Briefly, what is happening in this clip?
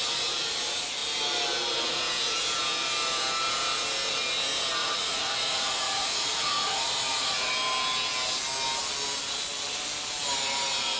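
Angle grinder cutting through the steel chassis frame of a Mercedes Sprinter, a loud, continuous grinding whine that wavers in pitch under load, with brief let-ups.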